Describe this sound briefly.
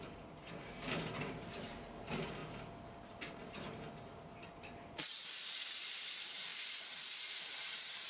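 Plasma cutter torch.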